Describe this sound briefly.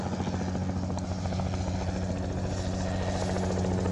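Bell 206 JetRanger helicopter flying low and close, its two-bladed main rotor and turbine engine running steadily.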